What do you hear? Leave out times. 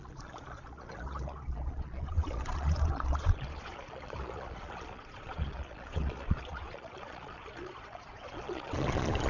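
Water rushing and gurgling along the hull of a sailboat under way, with gusts of wind buffeting the microphone.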